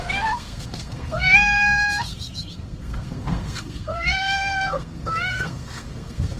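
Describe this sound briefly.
Young kittens mewing over and over: about ten short, high-pitched mews that rise in pitch.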